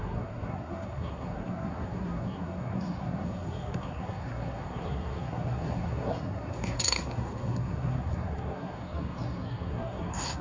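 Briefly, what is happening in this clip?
Aerosol spray-paint can hissing in a series of short bursts, about ten in all.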